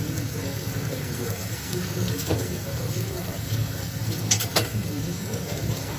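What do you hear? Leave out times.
Bitter gourd (karela) sabzi sizzling in oil in a pan.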